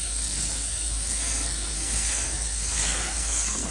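Garden-hose spray nozzle running a gentle stream of water onto a rooftop RV air conditioner's coil fins, a steady hiss. The water is rinsing the soaked coil cleaner off the coils.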